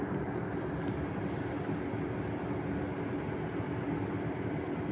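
Food-processing factory machinery running steadily: a constant hum under an even mechanical noise.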